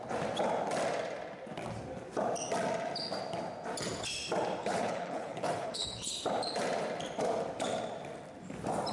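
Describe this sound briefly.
Racquetball rally in an enclosed walled court: the rubber ball cracking off racquet strings and ringing off the walls and floor again and again, each hit echoing, with court shoes squeaking on the floor between shots.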